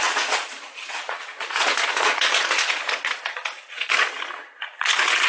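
Plastic bag of potting soil crinkling and rustling as it is handled, full of small crackles, with a short pause about four and a half seconds in.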